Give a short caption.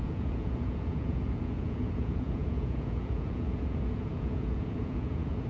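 Steady cabin drone of an Airbus A320-232 in flight, heard from a window seat over the wing: the IAE V2500 turbofans and the rush of air over the fuselage make an even, deep noise, with a faint steady tone underneath.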